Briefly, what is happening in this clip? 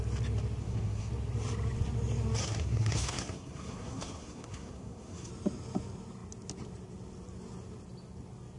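Honey bees buzzing over an open hive, with single bees flying close past so that the buzz swells and bends up and down in pitch again and again.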